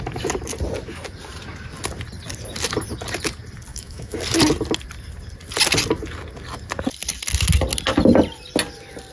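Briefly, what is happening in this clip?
Fresh broccoli heads being broken into florets by hand: irregular snaps and crunches of the stems, with soft rustling between them.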